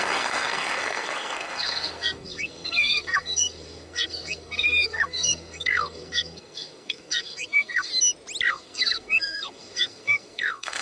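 Audience applause, then a New Zealand bellbird (korimako) singing a rapid series of short clear notes, many sliding up or down in pitch, for about eight seconds; the applause starts again near the end.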